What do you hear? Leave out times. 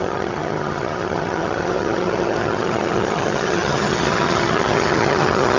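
Heavy truck diesel engine running with a steady drone, slowly growing louder as the truck comes closer at low speed.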